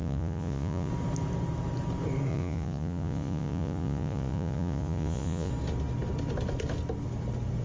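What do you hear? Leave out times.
Goodman gas furnace running, a steady low hum with a steady higher tone over it. Scattered light clicks and knocks come from hands working the plastic condensate pump and its drain tubing.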